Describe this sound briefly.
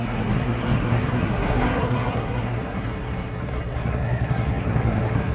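Steady low drone of a large ferry's diesel engine, running evenly under a wash of river and harbour noise.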